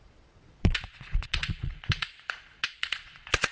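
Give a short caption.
Rifle fire at close range.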